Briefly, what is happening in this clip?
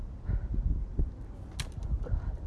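Footsteps crunching through dry leaf litter.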